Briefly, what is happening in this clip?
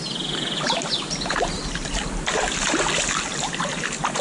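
Shallow stream water splashing and trickling, with irregular sharp splashes as a freshly netted brown trout is handled in the water.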